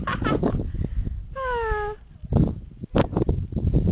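A voice gives one short drawn-out call that falls in pitch about one and a half seconds in, over uneven knocks and a low rumble.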